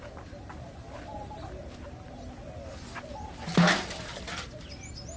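A stainless-steel water pot hits the ground with a single loud clang about four seconds in, followed by a short ring and water splashing out. Birds chirp steadily throughout.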